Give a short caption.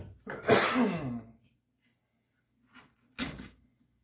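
Hand-carving work on a wooden bass body.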